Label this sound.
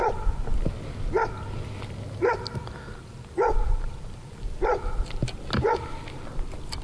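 dog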